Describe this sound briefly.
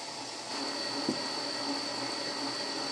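Al Saif stand mixer's electric motor driving a wire whisk in a stainless steel bowl: it spins up as the speed dial is turned and runs with a steady high whine.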